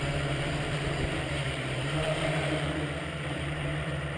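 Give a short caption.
Tricopter's electric motors and propellers buzzing steadily right under the camera, with a rough rumble from prop wash on the microphone.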